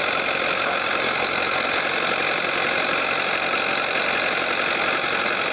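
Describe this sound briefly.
JCB backhoe loader's diesel engine running steadily.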